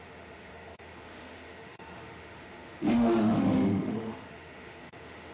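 Steady hiss and hum of a sermon recording's background, broken by a few tiny dropouts; about three seconds in, a loud shouted voice for about a second.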